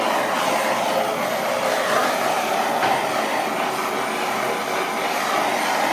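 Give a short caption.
Handheld gas torch burning with a steady hiss as it is played over wet poured acrylic paint to bring up the cells.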